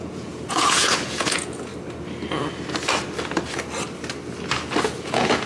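Food containers and a small jar being handled and set down while packing an insulated lunch bag: a cluster of short knocks and rustles about a second in, a single knock around three seconds, and a few more near the end.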